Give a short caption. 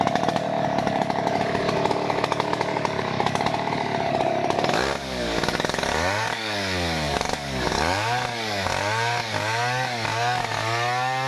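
Stihl MS070 chainsaw, a large single-cylinder two-stroke, running at full throttle while sawing through a thick felled log. Its note swings down and up several times early on.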